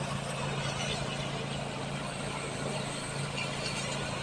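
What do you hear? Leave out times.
Small engine-driven power sprayer running steadily, with the hiss of a high-pressure jet from a long spray lance being directed over a durian tree.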